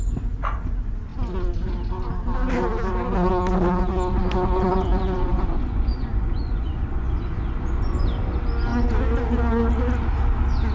Lachania, Griechenland - Lahania, Rhodos, lookout
On the lookout on the western side of the village overlooking Lahania Valley. Afternoon. There has been some rain earlier. Birds.Nuts falling down from an Eucalyptus tree. People coming home from work. Binaural recording. Artificial head microphone facing west.Recorded with a Sound Devices 702 field recorder and a modified Crown - SASS setup incorporating two Sennheiser mkh 20 microphones.
Περιφέρεια Νοτίου Αιγαίου, Αποκεντρωμένη Διοίκηση Αιγαίου, Ελλάς, 27 October 2021, 15:30